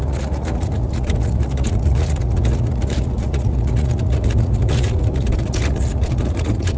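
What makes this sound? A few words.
train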